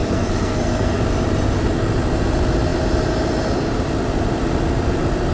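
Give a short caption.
Twin-turbo V6 of a 2022 Toyota Tundra TRD Pro with TRD air filters, picked up by a microphone under the hood while driving in sport mode.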